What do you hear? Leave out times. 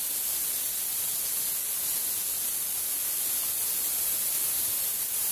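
Chopped onion, garlic and green chilies sizzling and frying in hot oil in a nonstick frying pan while a wooden spatula stirs them.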